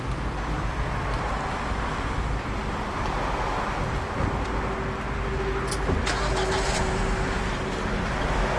Berlin Wall of Sound, Ostpreussendamm - Lichterfelder Allee